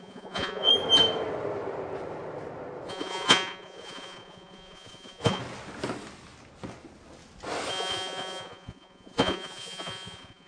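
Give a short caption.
Bakery work sounds.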